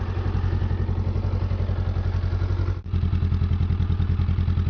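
Honda CB500X's 471 cc parallel-twin engine idling steadily, with an even exhaust pulse.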